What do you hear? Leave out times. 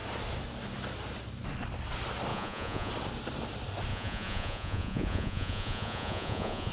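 Wind buffeting the microphone.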